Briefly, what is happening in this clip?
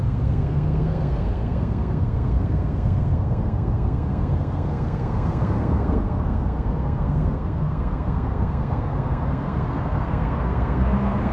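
Steady motor traffic on a busy city street, a continuous mix of engine rumble and tyre noise from passing cars.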